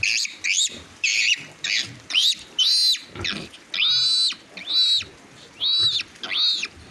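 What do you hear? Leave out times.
Newborn piglet squealing over and over in short, shrill squeals as its teeth are clipped with pliers.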